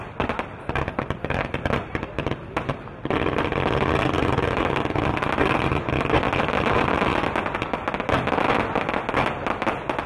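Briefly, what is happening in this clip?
Fireworks crackling and popping in a rapid, dense run of sharp reports.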